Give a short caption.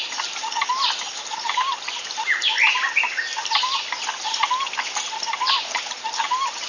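Several wild birds chirping and calling, with short bright chirps and quick gliding notes.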